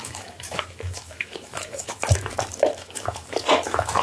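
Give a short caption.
Pit bull chewing raw beef close to the microphone: a dense, irregular run of wet smacking and biting sounds.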